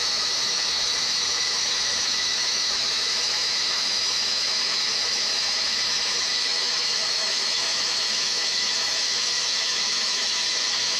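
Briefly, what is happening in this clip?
High-pressure waterjet cutting a steel square tube: a loud, steady, high hiss of the jet through the steel.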